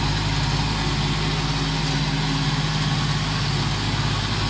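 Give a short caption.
1987 Huskee garden tractor's engine running at a steady speed as the tractor drives across the lawn.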